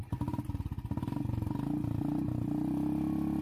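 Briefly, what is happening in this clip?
Royal Enfield Bullet's single-cylinder engine being started.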